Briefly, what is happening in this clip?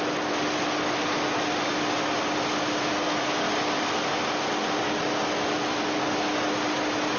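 Steady industrial machinery noise.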